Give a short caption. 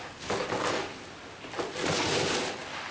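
Rustles and light knocks of things handled on a table.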